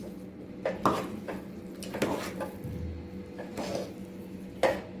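Steel spoon stirring and mashing thick, soft ven pongal in an aluminium pressure-cooker pot: about half a dozen irregular scrapes of metal against the pot, over a steady low hum.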